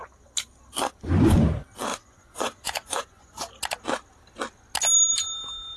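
Close-miked crunching as a raw long bean pod is bitten and chewed: a run of sharp, crisp crunches, with a louder bite about one and a half seconds in. Near the end a brief bell-like metallic ring fades out over about a second.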